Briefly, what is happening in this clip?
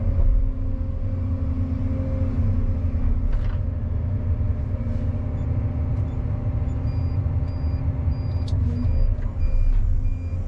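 Caterpillar 335 excavator's engine running steadily, heard from inside the cab.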